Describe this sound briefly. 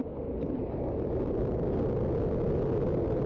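Loud, steady roar of a waterfall pouring down close by, heard from right behind the curtain of falling water.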